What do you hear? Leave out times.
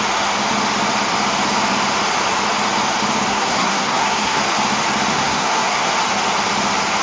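Drill spinning a rubber decal eraser wheel against the painted steel side of a school bus, stripping reflective tape.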